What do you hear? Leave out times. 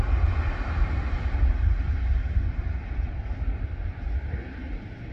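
Airliner taking off.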